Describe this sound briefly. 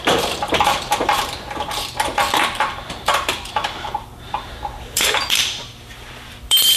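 Hand ratchet clicking in quick runs as a starter mounting bolt is backed out, with metal tools clinking.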